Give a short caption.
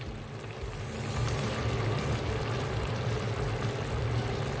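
Steady low mechanical hum, like a motor or fan, in a kitchen where a pot simmers on a gas stove.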